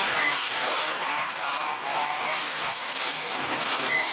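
Several RC short-course race trucks' motors revving on the track, their pitch swinging quickly up and down as they accelerate and brake. A short high beep sounds twice.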